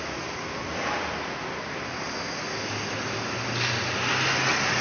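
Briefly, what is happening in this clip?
City street traffic noise: a steady hum of vehicles.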